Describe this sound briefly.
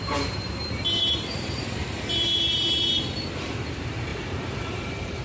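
Steady rumble of road traffic with vehicle horns tooting.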